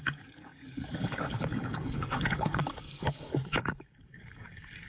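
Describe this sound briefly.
Muffled underwater noise picked up by a camera in a waterproof dive housing: a low rumble of water and scuba exhaust bubbles.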